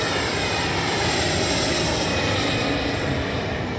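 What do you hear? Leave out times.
Freewing Mirage 2000 V2 RC jet's 80 mm twelve-blade electric ducted fan whining in flight.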